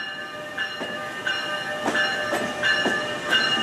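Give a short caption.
NJ Transit electric train, an ALP-46 locomotive hauling multilevel double-deck coaches, rolling past a platform.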